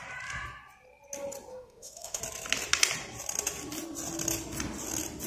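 Snap-off utility knife blade scraping the surface of a white slate pencil: a quick run of dry, scratchy strokes that starts about one and a half seconds in.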